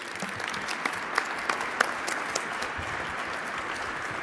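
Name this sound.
applause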